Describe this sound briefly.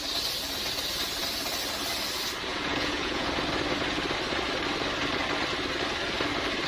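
Homemade circular saw (serkel) driven by a stationary engine, running steadily while its blade rips a coconut-palm (glugu) log; the cutting hiss changes a few times as the log is fed through.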